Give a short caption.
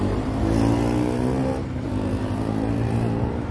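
Road traffic on the bridge, with one vehicle's engine accelerating past.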